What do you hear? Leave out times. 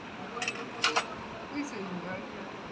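Stainless-steel spoons and dishes clinking against steel plates and bowls while food is served at a table.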